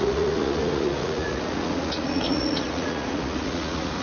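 Steady street traffic noise, with a faint engine hum that drops slightly in pitch in the first second.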